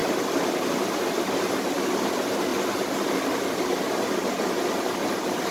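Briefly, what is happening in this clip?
Tatra T3SU tram running on its rails, heard from inside the car: a steady rumble of wheels and running gear.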